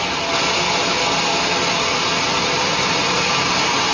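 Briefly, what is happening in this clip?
Band sawmill running, its blade sawing lengthwise through a teak log on the carriage with a steady, dense noise.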